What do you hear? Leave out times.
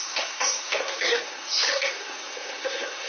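Scattered sharp metal clinks and taps as a steel spit is pushed through a bamboo tube and set on a steel grill stand, with birds chirping in the background.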